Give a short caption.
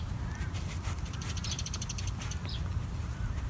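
A dog chewing and tugging at fabric strips stuffed into a rubber treat ball.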